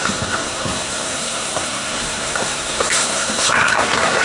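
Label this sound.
deep-frying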